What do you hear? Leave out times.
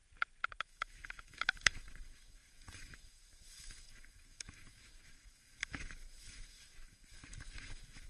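Skis swishing through deep powder snow, with low rumbling buffeting on the action camera's microphone.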